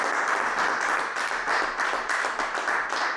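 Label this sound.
applause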